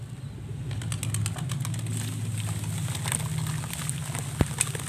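Wet sand-cement mix crumbled by hand into foamy water in a plastic basin: gritty crackling and small splashes, with one sharp click a little past halfway. A steady low hum, like an idling engine, runs underneath.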